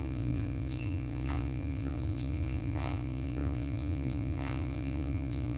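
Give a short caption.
Steady low hum, the loudest sound throughout, with scattered short scrapes and rustles as a hand tool works caked dirt off a cow's coat.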